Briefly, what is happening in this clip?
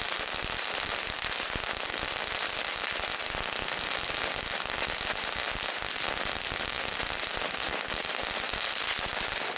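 Six Pyrotrade Crackling Action Extrem crackling fountains burning at once: a dense, unbroken crackle of countless tiny pops over a steady hiss of sparks, strongest in the high end.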